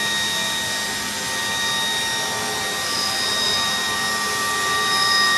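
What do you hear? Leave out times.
Machine-shop noise of running CNC machining centers: a steady hum with several high, even whines.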